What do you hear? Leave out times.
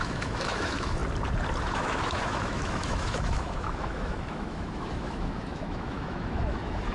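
Wind buffeting the microphone, with water lapping and splashing in shallow water.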